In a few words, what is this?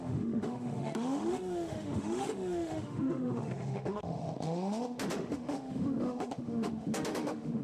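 car engine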